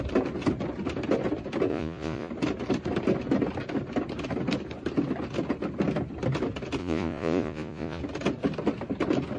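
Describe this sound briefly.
Rain falling on a car, heard from inside the closed cabin: a dense, uneven patter of drops over a low steady hiss.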